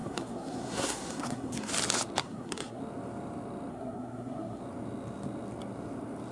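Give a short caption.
Baking paper crinkling and crackling as it is peeled away from a soft cheesecake.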